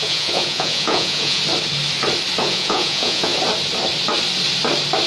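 Chopped onions and green chillies sizzling in hot oil in a metal kadai, with a steady hiss. A metal spoon scrapes and stirs them in quick strokes, about three a second, as the onions soften.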